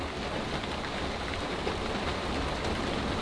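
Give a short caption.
Steady rain, slowly getting louder, with a low rumble underneath.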